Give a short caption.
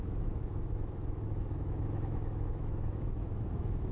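Panhead V-twin engine of a custom rigid bobber running steadily under way at road speed, with road and wind noise.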